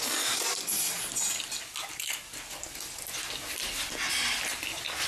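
Close-up mouth sounds of eating fufu and ogbono soup: wet chewing and lip-smacking with many irregular small clicks. Later comes soft squelching as fingers pull the meat apart in the soup.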